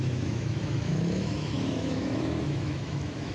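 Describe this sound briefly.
Street traffic.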